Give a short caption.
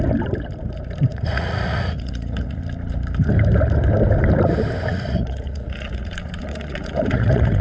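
Underwater scuba breathing through a diver's regulator.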